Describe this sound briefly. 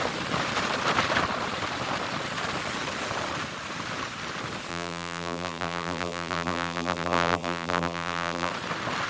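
Rough sea surf breaking and washing over a rocky shore: a loud, continuous rush of white water that swells as each wave breaks.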